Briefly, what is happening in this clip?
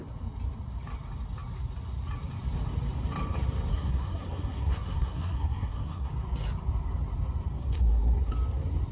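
Low diesel rumble of a train approaching slowly along the track during shunting, growing gradually louder, with a few faint clicks.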